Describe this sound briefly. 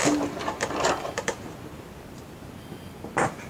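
Irregular clicks, taps and scrapes of hands and a small tool working on a servo and its wire pushrods in a model airplane's wooden servo tray, coming in short clusters.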